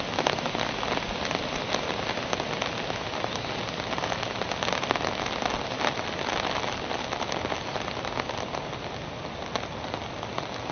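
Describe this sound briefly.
Steady rain falling.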